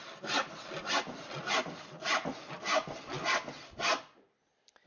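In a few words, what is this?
hand saw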